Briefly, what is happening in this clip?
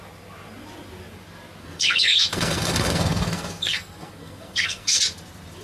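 Budgerigars chirping and chattering in short, sharp bursts at irregular intervals.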